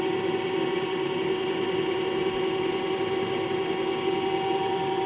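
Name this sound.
lathe spindle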